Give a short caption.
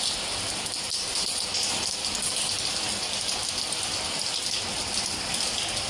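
Rain falling steadily on a wet stone-tiled walkway: an even hiss dotted with many small drop ticks.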